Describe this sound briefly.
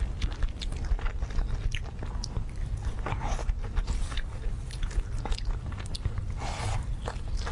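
Close-miked chewing and biting of grilled skewered meat: an irregular, steady run of mouth clicks and crunches.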